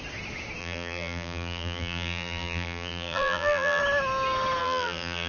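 A rooster crowing once, about halfway through: two short notes, then a long held note that drops in pitch as it ends.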